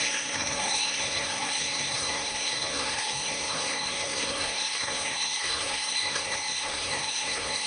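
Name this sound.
hand mixer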